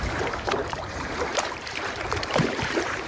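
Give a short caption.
Small wind-driven waves on a lake lapping, with irregular little slaps and splashes of water.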